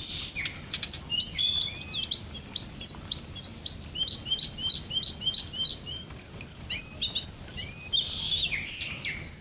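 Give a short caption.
Ashy tailorbirds (jongkangan) calling in quick, continuous runs of sharp chirps and trills, over a soft hiss of rain falling on water.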